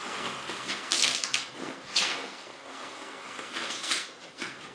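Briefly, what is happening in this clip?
Plastic stretch film on a wrapped refrigerator crinkling and rustling in a series of short swishes as it is handled and pressed.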